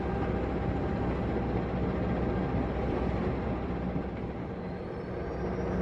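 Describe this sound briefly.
Passenger train running at about 115 km/h, heard from on board: a steady rumble of wheels on the rails with a low, even hum underneath.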